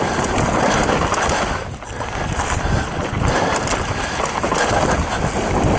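Mountain bike descending a rough dirt and rock trail: tyres crunching over the ground and the bike rattling and knocking, under wind rushing over the camera microphone. The noise dips briefly about one and a half seconds in.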